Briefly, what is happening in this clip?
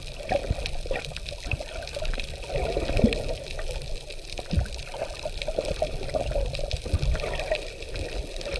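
Seawater sloshing and gurgling around a camera held just under the surface by a snorkeler.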